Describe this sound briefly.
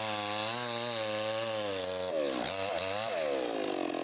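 Stihl two-stroke petrol chainsaw running at high revs, cutting into the base of a coconut palm trunk.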